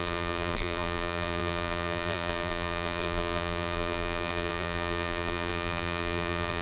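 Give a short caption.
Steady machine hum holding a constant pitch throughout.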